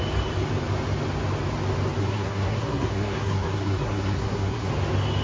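A steady low mechanical hum under a hiss.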